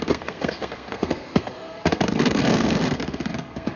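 Fireworks going off in quick succession: many sharp bangs and crackles, thickest and loudest about two to three and a half seconds in, then thinning out.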